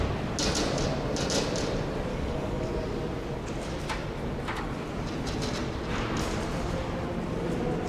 former AEG hall, Muggenhof/Nürnberg
wind blowing plastic and windows at the former AEG factory in Nürnberg